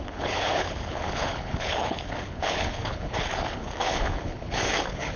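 Footsteps crunching through a thick layer of dry fallen leaves, a soft step about every two-thirds of a second.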